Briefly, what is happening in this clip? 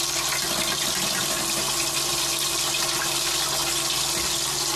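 Hot oil sizzling and crackling steadily around kalojam (fried chhana-and-mawa sweet balls) deep-frying in a pan, with a slotted spoon moving among them.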